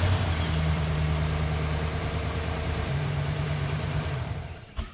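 2008 Chevrolet Silverado 1500's engine idling just after starting, a steady hum that stops about four and a half seconds in, followed by a single knock.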